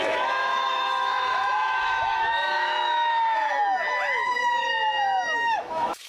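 A crowd cheering a toast: many voices holding one long shout together, several sliding down in pitch as they trail off. It cuts off abruptly near the end.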